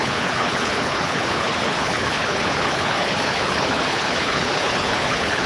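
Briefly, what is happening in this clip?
Heavy rain pouring down steadily, a dense even rushing hiss that does not let up.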